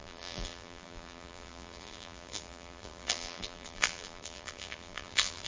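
Small tools and parts being handled against a gimbal's plastic handle housing during a repair: a brief rustle, then from about halfway in an irregular run of light clicks and taps, a few of them sharper.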